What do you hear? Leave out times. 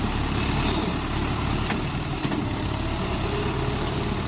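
Tractor diesel engines running steadily as the tractors work through a flooded, muddy paddy field, a continuous low chugging.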